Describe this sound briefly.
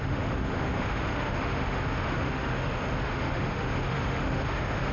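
Yamaha Fazer motorcycle cruising at a steady speed: its engine runs at an even pitch under heavy wind rushing over the microphone.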